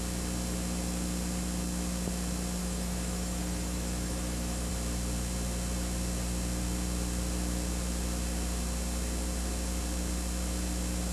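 Steady low electrical mains hum, a stack of even tones over a constant hiss, with no game sound audible. One faint tick about two seconds in.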